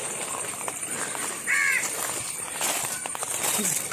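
A bird call, a single harsh call about two seconds in, over faint garden background; light rustling and clicks from handling or stepping near the end.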